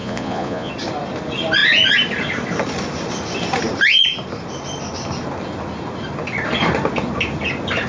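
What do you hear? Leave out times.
Pet budgerigars and cockatiels in an aviary.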